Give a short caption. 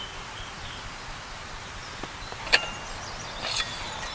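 Willow warbler singing.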